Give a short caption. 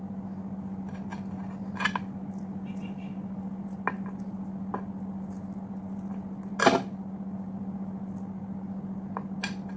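Kitchen knife cutting a peeled onion on a ceramic plate: a series of sharp, irregular knocks and clicks as the blade hits the plate, over a steady low hum.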